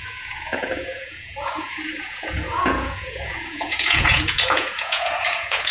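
Gulab jamun dough balls frying in hot oil, bubbling and crackling. The sizzle is light at first and grows to a dense crackle from about four seconds in, with a couple of low bumps before it.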